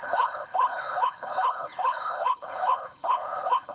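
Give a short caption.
Recorded white-breasted waterhen call played from a small handheld bird-call speaker as a lure.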